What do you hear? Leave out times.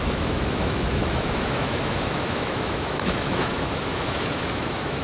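Steady rush of a waterfall pouring into its pool.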